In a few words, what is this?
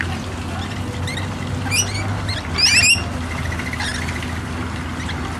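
lorikeet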